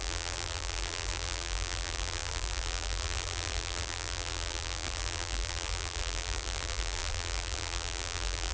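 Loud, steady static hiss with a low hum underneath, unchanging throughout; no handling or dog sounds stand out from it.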